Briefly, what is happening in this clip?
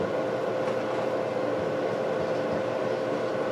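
A steady mechanical hum, as of a fan running, holding one constant tone.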